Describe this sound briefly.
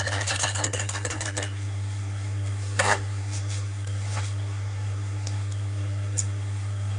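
Kitchen handling sounds over a steady low hum.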